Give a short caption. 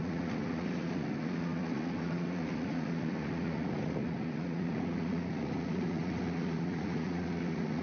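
Amazon riverboat's diesel engine running hard at full power, a loud steady drone, with water rushing along the hull.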